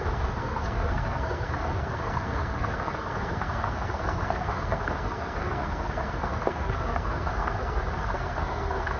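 Steady running water like a flowing stream, an even hiss from a nature-sound background track.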